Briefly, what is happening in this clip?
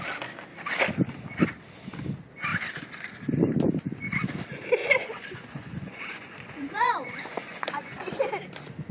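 Children's voices and scattered clicks.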